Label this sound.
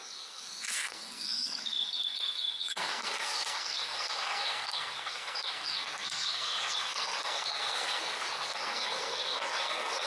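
bird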